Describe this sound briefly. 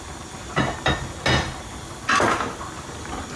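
Kitchen cookware clatter.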